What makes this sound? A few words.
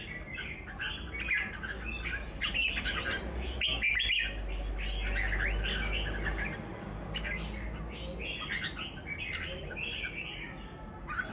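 bulbul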